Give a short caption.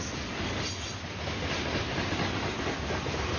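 Freight train cars (tank cars and covered hoppers) rolling past: a steady rumble and clatter of steel wheels on the rails.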